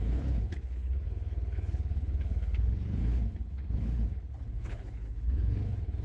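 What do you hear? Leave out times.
Engine of a side-by-side utility vehicle running steadily as it drives a rough trail, a continuous low drone with scattered rattles and clatter from the vehicle.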